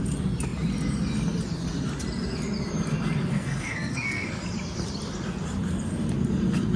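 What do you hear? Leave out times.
Outdoor ambience.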